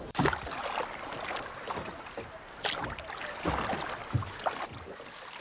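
Water lapping against a small boat, with a few short knocks and splashes against the hull and light wind on the microphone.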